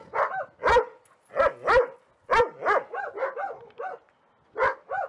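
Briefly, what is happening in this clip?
Doberman pinscher guard dog barking at the fence, in bouts of rapid loud barks broken by short pauses.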